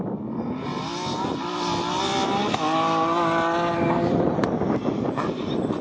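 BMW 3 Series rally car's engine accelerating hard. Its pitch climbs through the gears, with two quick upshifts, then fades, and a few sharp cracks follow.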